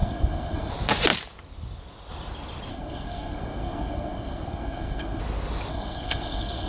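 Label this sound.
air rifle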